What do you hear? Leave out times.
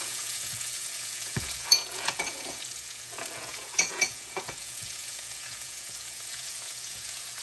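Chopped garlic, cumin and dried red chillies sizzling in hot oil in a nonstick pan for a tadka, stirred with a silicone spatula that knocks against the pan now and then.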